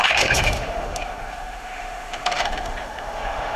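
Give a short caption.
Pool water heard from a camera going underwater: a splash.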